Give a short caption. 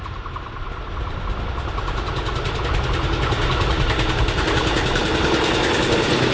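Trains running past on the line.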